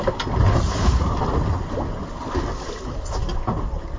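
Wind buffeting the microphone on an open boat, with sea water slapping at the hull and a few light knocks.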